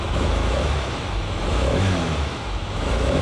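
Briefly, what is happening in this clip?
2018 Hyosung GT250R's 250 cc V-twin running on its stock exhaust.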